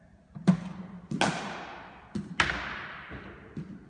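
Cricket ball practice against a BOLA bowling machine: sharp knocks of the ball being fired, landing on the hall floor and struck by the bat. There are four knocks; the two loudest each ring on with a long echo in the sports hall.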